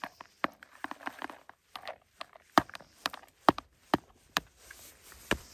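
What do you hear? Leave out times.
Handheld berry scoop raked through wild blueberry bushes.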